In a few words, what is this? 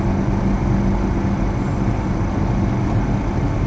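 vehicle engine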